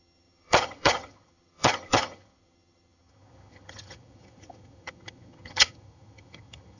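Taurus G3 9mm pistol fired four times as two quick pairs, the shots in each pair about a third of a second apart. Then faint clicks of the pistol being handled, with one sharper click near the middle.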